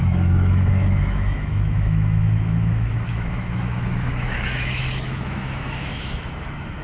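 A motor vehicle's engine hum, loud at first and fading steadily as the vehicle moves away.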